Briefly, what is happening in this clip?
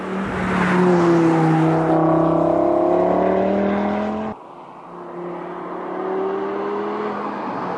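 Audi TT RS's turbocharged 2.5-litre five-cylinder engine accelerating hard. Its note climbs steadily.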